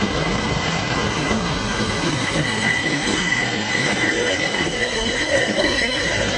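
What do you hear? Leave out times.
c2c Class 357 Electrostar electric multiple-unit trains moving at a station platform: a steady rumble of wheels and running gear, under an electric traction whine of steady high tones.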